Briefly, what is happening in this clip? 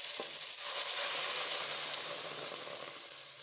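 Milk poured into a hot pan of oil and roasted dry fruits, sizzling loudly the instant it hits and slowly dying down as the pan cools.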